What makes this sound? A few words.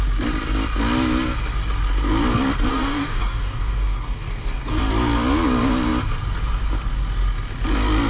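dirt bike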